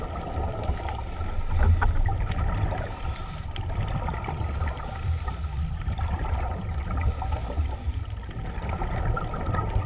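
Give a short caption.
Scuba diver's breathing through a regulator, heard underwater.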